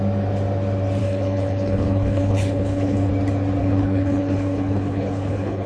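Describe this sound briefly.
A steady low mechanical hum.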